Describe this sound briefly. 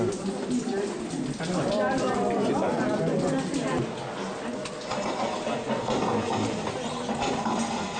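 Indistinct talk of several people in a mine tunnel, over a steady hiss.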